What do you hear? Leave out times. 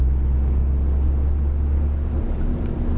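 Truck engine and road noise heard from inside the cab while driving: a steady low drone.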